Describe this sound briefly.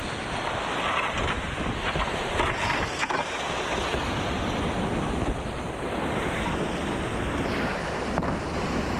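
Whitewater rapid rushing loudly around a kayak as it runs down over rock ledges through the current.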